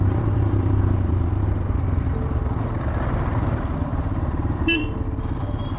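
Motorcycle engine running steadily at low speed while riding, with a short horn toot about four and a half seconds in.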